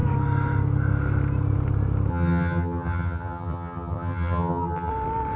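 A low, steady engine-like rumble that drops away about two and a half seconds in, with faint thin whining tones above it that come back near the end.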